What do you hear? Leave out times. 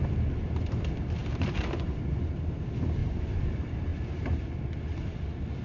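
Car cabin noise while driving on a wet road: a steady low rumble of engine and tyres on wet pavement. It fades as the car slows to a stop.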